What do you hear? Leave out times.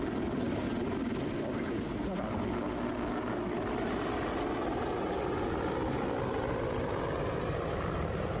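Mil Mi-24/35 Hind twin-turboshaft attack helicopter flying past: loud, steady turbine and main-rotor noise.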